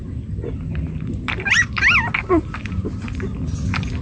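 Young puppy giving two short, high-pitched whimpers close together about halfway through, each bending up and down in pitch.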